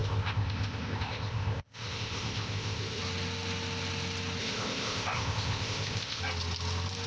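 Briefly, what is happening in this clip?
JCB 3DX backhoe loader's diesel engine running steadily under work.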